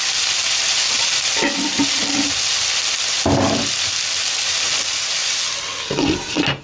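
Onions, oyster mushrooms and sliced bull testicles sizzling steadily as they fry in a wok, with a few light knocks. Near the end a glass lid is brought down onto the pan with a brief clatter, and the sizzle cuts off just before the end.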